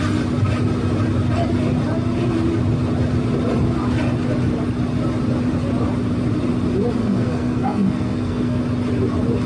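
Indistinct background chatter of voices over a steady low hum from an unseen machine.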